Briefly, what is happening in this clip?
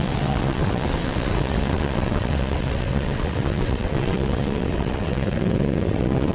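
Go-kart engine running steadily, heard from the driver's seat, under an even hiss.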